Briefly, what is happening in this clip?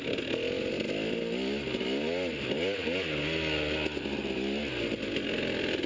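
Dirt bike engine heard close up from the handlebars while riding off-road, its pitch rising and falling as the rider opens and closes the throttle.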